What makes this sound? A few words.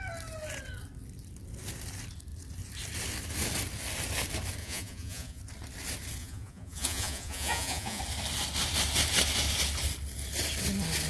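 rooster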